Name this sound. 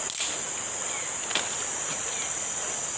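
snaps and insects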